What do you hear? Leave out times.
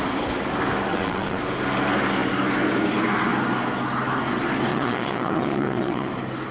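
Eurocopter AS350 B2 Astar helicopter flying overhead, its rotors and single turboshaft engine running steadily.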